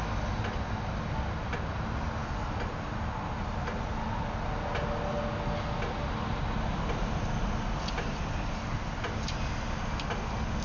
Risiera di San Sabba, Trieste, Italy - drops